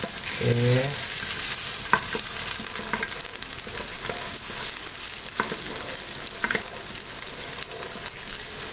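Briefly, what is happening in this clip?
Sliced onions, cinnamon sticks, star anise and raisins sizzling in hot oil in an electric rice cooker pot, sautéing until the onions soften. A wooden spatula stirs them and now and then knocks against the pot in sharp clicks.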